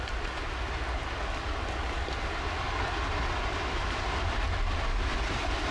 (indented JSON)
{
  "title": "path of seasons, first pond, park, maribor - ice flux",
  "date": "2014-02-05 17:55:00",
  "latitude": "46.57",
  "longitude": "15.65",
  "timezone": "Europe/Ljubljana"
}